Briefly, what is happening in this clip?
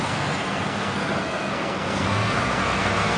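Street traffic with a city bus engine running.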